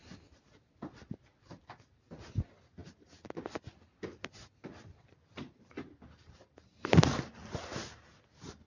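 Soft, irregular footsteps and handling rustle from someone climbing a stairwell with a phone in hand. A louder rustle of about a second comes around seven seconds in.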